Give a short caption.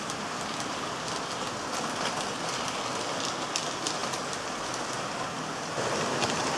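HO scale model trains running on the layout's track.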